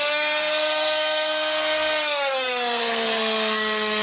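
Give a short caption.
Electrolux ErgoRapido 2in1 Allergy 18 V cordless stick vacuum's motor spinning up with a rising whine, running at high speed.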